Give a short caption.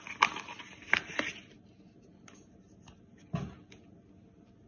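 Trading card pack being torn open and the cards handled.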